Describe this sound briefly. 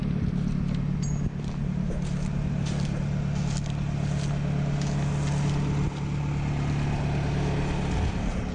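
Gas chainsaw running steadily under load, cutting through a felled hardwood log.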